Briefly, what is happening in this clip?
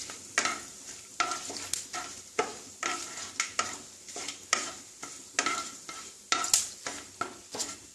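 Wooden spatula scraping and knocking around a nonstick wok in repeated strokes while whole spices and bay leaves sizzle in ghee and oil over a low gas flame.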